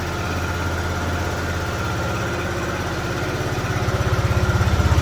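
SYM Cruisym 300 scooter's single-cylinder four-stroke engine running steadily at idle, getting louder toward the end. It is run to turn the gears and circulate freshly changed rear transmission oil.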